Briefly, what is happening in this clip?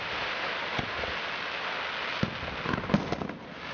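Fireworks display: shells bursting with sharp bangs over a steady hiss.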